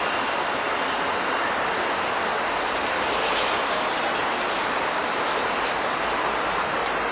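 Steady outdoor background hiss with no distinct nearby source, and a few faint high chirps about halfway through.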